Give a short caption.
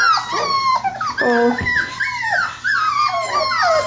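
A litter of young Norwegian Buhund puppies, about four and a half weeks old, whining and yipping together: many short high calls that rise and fall and overlap without a break.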